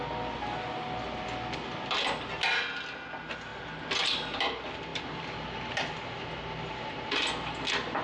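Sheet-metal box parts being worked by hand: irregular metallic clanks and knocks, about seven in all, as the edges of the lid and bottom are bent and pressed together.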